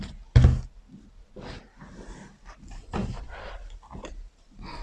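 A dull thump about half a second in, then soft rustling and handling noises, with a few light clicks, as a person bends down beside a table to pick something up from below it.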